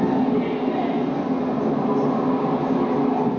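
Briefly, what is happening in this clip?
Hurricane Katrina's winds blowing in a loud, steady rush on a home camcorder recording played back over a hall's speakers.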